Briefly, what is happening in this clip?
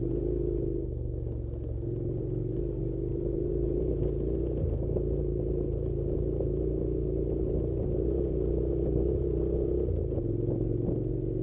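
Honda NC700's parallel-twin engine running steadily under way on a dirt road.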